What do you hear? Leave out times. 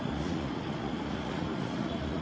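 Steady low rumble of room background noise.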